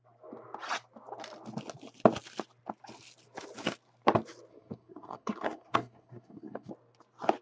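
Sealed cardboard trading-card hobby boxes being handled and moved: a stretch of rustling from the plastic wrap and cardboard, then several sharp knocks as boxes are lifted and set down.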